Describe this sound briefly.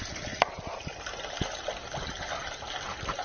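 Steady rush of running water.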